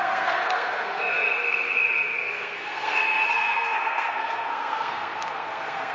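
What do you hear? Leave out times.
Ice hockey rink sound during youth play: spectators' voices shouting and calling in drawn-out cries, over scattered sharp clacks of sticks and puck on the ice and boards.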